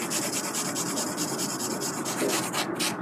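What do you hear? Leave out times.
AnB Eagle pencil hatching on drawing paper: a faint, continuous scratching of the lead across the sheet.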